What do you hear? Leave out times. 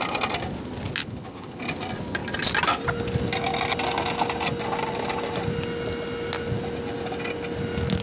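Workshop handling: tools and aluminium parts clicking and knocking while a battery bracket is fitted to an aluminium firewall, broken by several short runs of a small cordless power tool.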